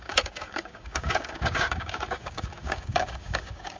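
Irregular light plastic clicks and knocks as the body shell is pressed and settled onto a Tamiya DT-03 radio-controlled buggy chassis by hand.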